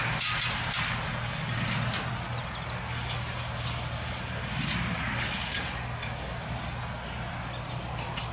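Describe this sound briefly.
John Deere 7280R tractor's six-cylinder diesel engine running steadily under load as it pulls an eight-furrow Kverneland plough.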